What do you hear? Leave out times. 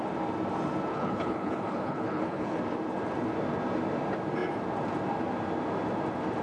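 Queensland Rail electric Tilt Train running along the line, heard from inside the driver's cab: steady running noise with a constant hum.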